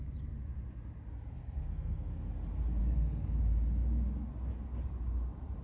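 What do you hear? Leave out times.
A car driving past on the street.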